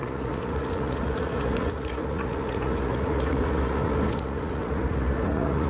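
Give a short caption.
Rengginang rice crackers frying in oil in a small pan on an induction cooker: the oil sizzles with scattered crackles and scrapes of a metal spatula against the pan, over a steady low hum.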